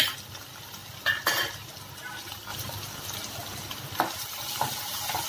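Chopped onions frying in oil in a non-stick pan, a faint steady sizzle, with a few sharp knocks of utensils against the pan. About four seconds in there is a louder knock, and the sizzle grows louder after it.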